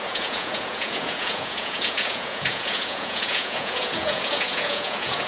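Steady rain falling, a dense hiss and patter of drops.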